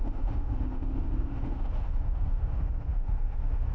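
Royal Enfield Himalayan motorcycle riding along the road, its engine a steady hum that fades about two seconds in, under a heavy rumble of wind on the microphone.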